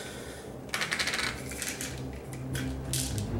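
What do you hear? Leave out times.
Small white plastic bottle being handled and twisted in the hands, giving several short bursts of rattling and clicking.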